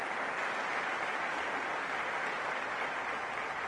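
Large audience applauding steadily in a packed hall, the clapping easing slightly near the end.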